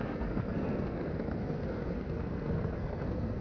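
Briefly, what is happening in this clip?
Paramotor engine in flight, with wind noise on the microphone.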